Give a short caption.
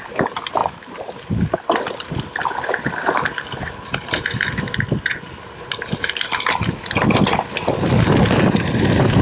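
Tyres of a Scott Speedster gravel bike crunching and rattling over a loose gravel path, with irregular crackles.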